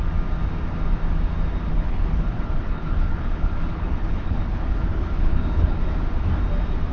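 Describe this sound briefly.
Onboard running noise of a JR Central 373 series electric train, heard inside the KuMoHa 373 motor car: a steady low rumble of wheels on rail with a faint steady whine over it.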